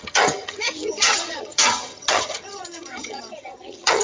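Medieval mock combat: weapons striking against shields, four sharp clashes that ring briefly, spaced about half a second to a second apart.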